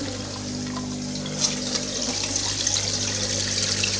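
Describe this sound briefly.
Water gurgling down a grow bed's bell siphon, made from a plastic bottle, as the siphon runs and the bed drains fast.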